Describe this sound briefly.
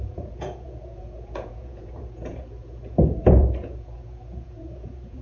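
Light footsteps and small knocks.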